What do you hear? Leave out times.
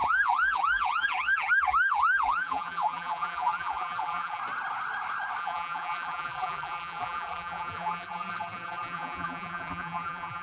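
Emergency siren on a MAN TGL 12.240 fire truck carrying an SHD-25 aerial platform, answering an alarm call. The siren yelps rapidly up and down in pitch and grows louder as the truck approaches.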